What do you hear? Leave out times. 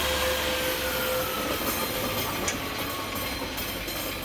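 Class 142 Pacer diesel railcar 142001 running past during a shunt and moving away.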